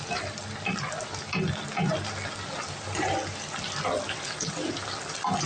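Spaghetti and prawns being stir-fried and tossed in a frying pan: a faint sizzle under scattered scrapes and clicks of a spatula and a metal utensil against the pan, the sharpest about one and a half seconds in and again near the end.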